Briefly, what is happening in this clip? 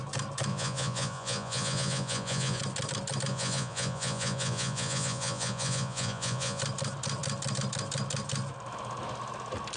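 Automatic dog tag embossing machine stamping characters into stainless steel tags: a rapid, typewriter-like run of sharp strikes over a steady motor hum. The stamping comes in two long runs separated by a short lull.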